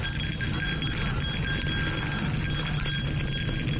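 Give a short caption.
Wind rushing over the microphone along with a continuous rattling and clinking from fast travel over a dirt forest trail.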